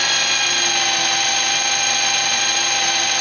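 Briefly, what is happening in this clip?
Electric hand drill running at a steady speed as a Würth black-and-gold twist bit cuts through the side of a grade 8 steel bolt under light pressure, with a steady whine.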